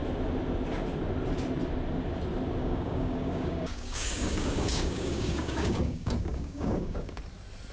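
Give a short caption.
Passenger train, heard from the platform and from inside a carriage: a steady low rumble of the train running.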